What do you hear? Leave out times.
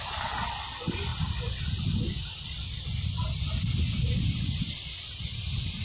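Outdoor street noise.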